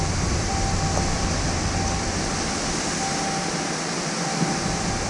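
Steady wind and road noise of a car driving slowly with its window open. The low rumble eases about two and a half seconds in and returns near the end.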